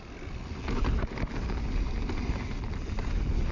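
Mountain bike rolling fast down a rocky and dirt trail, with tyre noise, the bike rattling and knocking over the bumps, and wind rumbling on the camera's microphone. It gets louder about a second in as the bike picks up speed.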